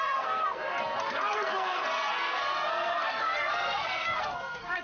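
Many voices shouting and calling out over one another at a soccer game, with a short dip in the noise just before the end.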